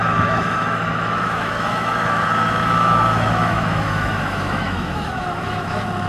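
Kubota M6040SU tractor's diesel engine running steadily as the tractor drives through wet paddy mud, with a high whine over it that drops in pitch about four and a half seconds in.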